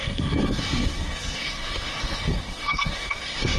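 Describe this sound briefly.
Thracian metal detector giving several short high beeps as its spider coil is swept over a just-refilled hole.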